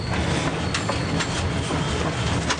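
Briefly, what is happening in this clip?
A DR class 771/772 'Ferkeltaxe' diesel railbus runs along a curving branch line with steady engine and running noise.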